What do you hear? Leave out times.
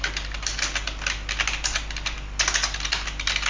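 Typing on a computer keyboard.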